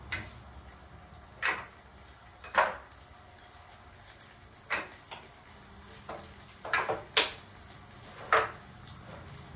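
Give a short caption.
Butter and tomato paste frying in a pan with a low sizzle, under irregular sharp clicks and clinks of kitchenware.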